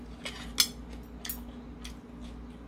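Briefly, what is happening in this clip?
Metal chopsticks and tableware clicking against plates and bowls during a meal: scattered sharp clicks, with a couple of brief flurries of clicking, over a steady low hum.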